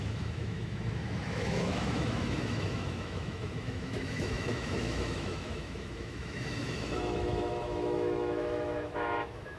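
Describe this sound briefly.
A train passes close with a heavy rumble and rail noise.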